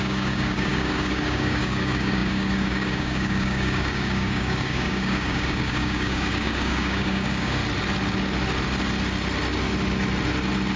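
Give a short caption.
Truck-mounted leaf vacuum running steadily, its engine-driven fan drawing air and leaves up a large hose: a constant engine hum under an even rushing hiss.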